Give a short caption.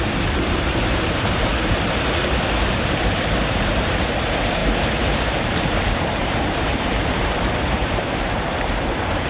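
River water rushing in a small cascade over rocks, a steady, even rush at the low water of the dry season.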